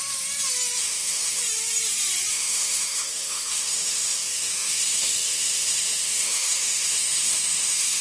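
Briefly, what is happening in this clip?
Dynabrade 1 hp straight-line air pencil grinder running with an abrasive polishing wheel against ornate metalwork: a steady whine that wavers up and down in pitch, dipping several times, over a strong hiss of exhaust air and abrasion.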